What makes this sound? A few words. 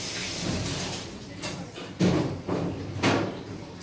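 scissors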